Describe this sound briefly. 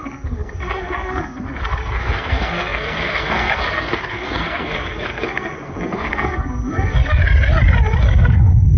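Electric motor and gear drive of a radio-controlled rock crawler whining as it crawls, its pitch rising and falling with the throttle.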